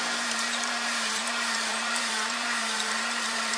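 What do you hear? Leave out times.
Electric wire wheel running steadily while the rusty drum-brake shoe adjuster is scrubbed against it, with a scratchy crackle of wire on metal.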